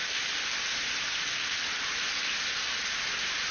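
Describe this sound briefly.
Steady rain falling on a paved street: an even, high hiss with faint scattered drop ticks.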